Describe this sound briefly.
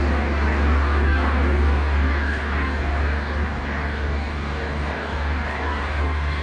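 Outdoor ambience dominated by a steady low rumble, with a fainter, uneven hiss above it that swells and fades.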